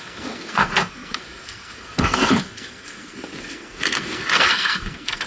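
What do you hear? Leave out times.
Hands handling the metal pilot-filter housing of a John Deere 35G excavator, fingers picking at its old O-ring.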